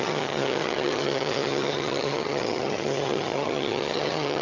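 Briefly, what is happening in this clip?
A pack of dirt-track modified street cars racing on a clay oval.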